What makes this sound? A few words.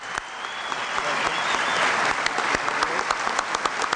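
applause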